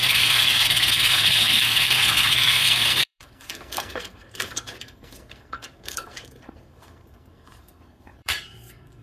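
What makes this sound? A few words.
tap water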